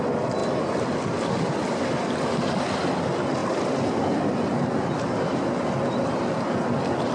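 Steady waterside ambience: water washing and wind on the microphone, with a faint steady drone from the passing harbour ferry under it and a few faint high chirps.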